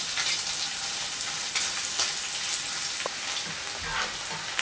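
Sliced onion and strips of smoked pork belly sizzling steadily in rendered fat in a frying pan, with small crackles and the slotted spatula stirring and scraping through them.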